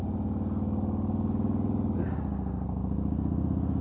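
Motorcycle engine running steadily while riding, its pitch dipping slightly about two seconds in.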